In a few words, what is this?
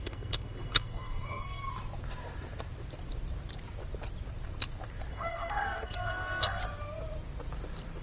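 rooster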